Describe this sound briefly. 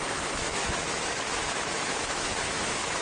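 Heavy rain falling steadily on a concrete rooftop, a dense, even hiss of drops.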